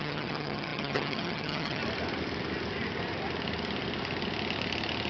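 Small garden tractor engine running steadily.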